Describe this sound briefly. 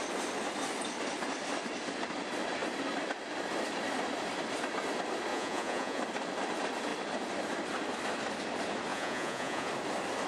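Freight cars of a long mixed freight train rolling past at close range: the steady noise of steel wheels running on the rails.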